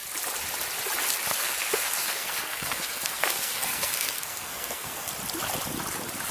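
Sea water lapping and washing over a low concrete walkway, with wind on the microphone: an even hiss with small irregular splashes.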